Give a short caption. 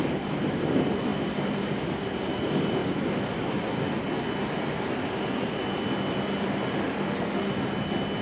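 Steady hum and hiss of a W7 series shinkansen standing at the platform with its on-board equipment running, a thin high steady tone over it.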